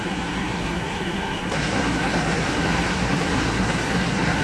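Fire engine idling with a steady heavy-engine drone. About two seconds in, the sound steps up a little louder and a steady high whine joins it.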